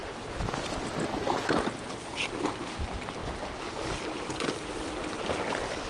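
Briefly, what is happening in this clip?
Sea surf washing against the rocks, with wind on the microphone, and a few sharp knocks.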